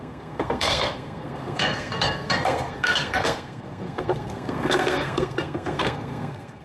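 Kitchen dishes, bowls and utensils clinking and knocking as they are moved and set down, in several clusters of sharp clinks with a short ring.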